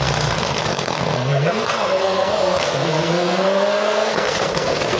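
Ford Escort rally car's turbocharged four-cylinder engine revving hard as it approaches, its pitch rising and falling several times through gear changes and lifts off the throttle, with a few sharp cracks over it.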